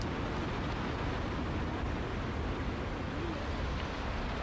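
Sea surf breaking on the rocks of a breakwater, a steady rush of noise with a deep low rumble.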